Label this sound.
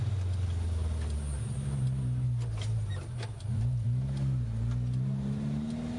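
car engine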